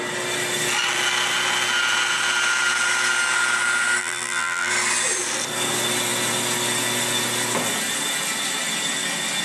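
Power saw running and cutting wood, a loud steady noise with a faint whine. The whine fades out about halfway through.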